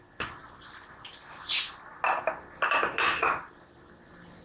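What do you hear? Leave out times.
Dishes, pots and cutlery clattering and clinking in a few short bursts of knocks.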